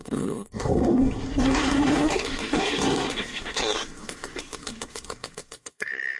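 Water rushing and gurgling like a flush, loudest in the first half and then fading, with a quick run of clicks.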